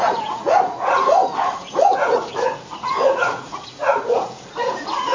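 Young Rottweiler puppies yipping and whining in a steady string of short high calls, two or three a second.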